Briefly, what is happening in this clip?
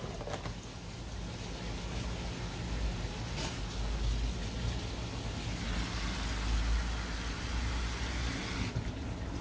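Water running steadily from a tap into a sink, over a low steady hum.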